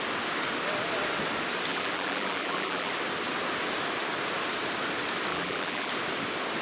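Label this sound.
goldcrest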